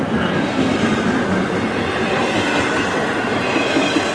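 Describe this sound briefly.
Double-stack intermodal container cars rolling past close by: wheels clattering over the rail joints, with a high wheel squeal.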